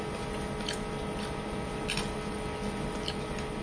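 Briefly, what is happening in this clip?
A person eating rice and chicken curry by hand: chewing, with a few short sharp clicks and smacks as fingers mix rice on the plate, over a steady low room hum.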